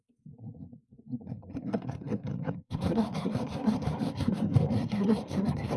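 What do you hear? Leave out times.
Hand hacksaw cutting through a steel carriage bolt in quick back-and-forth strokes, in two spells with a short pause between them. Before it, a few light clicks of metal parts being handled.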